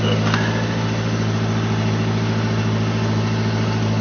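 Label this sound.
air compressor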